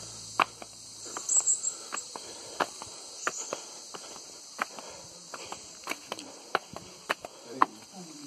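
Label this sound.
footsteps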